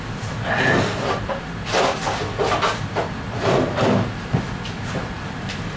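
Rummaging through a drawer: a run of irregular rustles and knocks as objects are shifted about, with a sharp click a little past three and a half seconds in.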